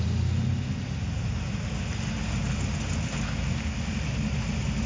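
Low engine rumble of old cars rolling slowly past at walking pace, led by a late-1930s Ford sedan, under a steady hiss. The rumble holds steady for about the first second, then turns rougher and more uneven.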